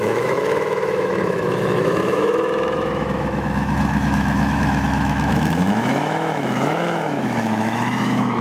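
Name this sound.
car engine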